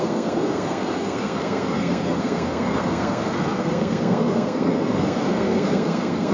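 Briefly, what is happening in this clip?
Freight train of sliding-wall box wagons and steel-coil flat wagons rolling past close by: a loud, steady rumble of wheels on the rails.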